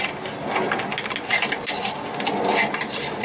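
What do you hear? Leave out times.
A thin metal blade scraping and tapping along a freshly glued lattice of wooden strips, metal on wood, in a run of irregular light clicks and scrapes.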